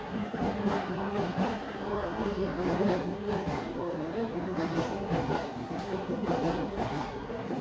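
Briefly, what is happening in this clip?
Sound inside an E217-series commuter train car standing at a station.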